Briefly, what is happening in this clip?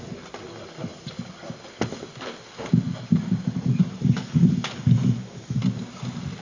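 A muffled voice speaking in short phrases, mostly deep and low.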